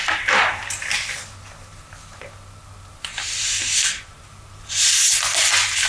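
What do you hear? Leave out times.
Newspaper pages being turned and handled.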